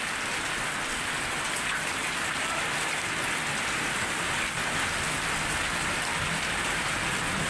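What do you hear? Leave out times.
Heavy rain falling steadily on a tiled roof and a paved yard, an even, unbroken hiss.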